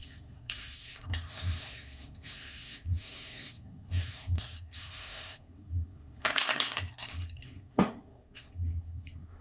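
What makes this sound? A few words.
spray can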